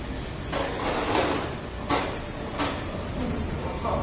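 Handling noise around a motorcycle: a scraping rustle about a second in, then a sharp click a little after two seconds and a softer click shortly after.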